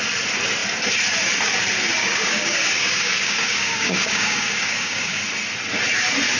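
Fig paste sizzling steadily in ghee in a non-stick frying pan while being stirred with a silicone spatula.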